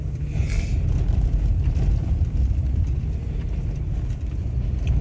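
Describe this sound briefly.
Low, steady rumble of a car's engine and tyres heard from inside the moving car's cabin.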